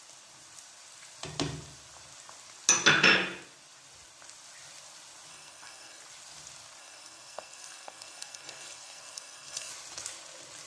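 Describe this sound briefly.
Chopped onions and ginger-garlic paste sizzling and frying in hot oil in a non-stick kadai.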